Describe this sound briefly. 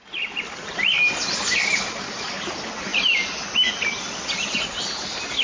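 Birds chirping.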